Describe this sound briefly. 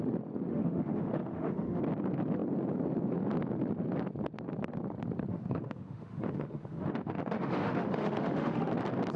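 Loud, steady wind rushing over the microphone on a moving motorbike.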